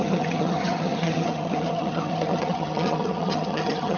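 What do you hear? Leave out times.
Tabletop wet grinder running, its stone rollers turning in the steel drum as soaked raw rice and sago are fed in to be ground into a fine batter.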